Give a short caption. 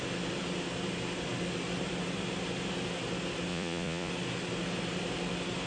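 Kia HC800 horizontal machining center running with a steady hum, a low tone with a few fainter tones above it, as its pallet rotary table indexes.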